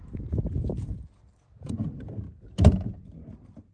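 Irregular knocks and thumps from handling gear on a small boat, with one sharp, loud knock nearly three seconds in.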